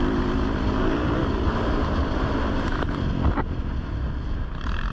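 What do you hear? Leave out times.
Dirt bike engine running under changing throttle.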